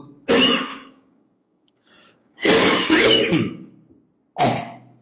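A man clearing his throat and coughing in several separate bursts, acting out the choking struggle of someone who has difficulty swallowing food.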